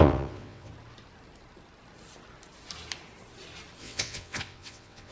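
Packaging on a water filter module being handled and opened: a dull knock at the start, then scattered short rustles and crinkles.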